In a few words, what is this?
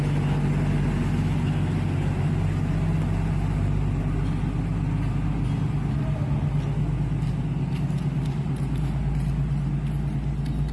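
truck engine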